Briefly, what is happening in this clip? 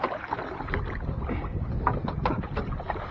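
A big catfish thrashing and splashing at the boat's side as it is gripped and hauled out of the water.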